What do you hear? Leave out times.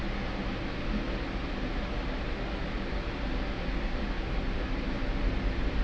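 Steady background hiss and low hum from an open microphone.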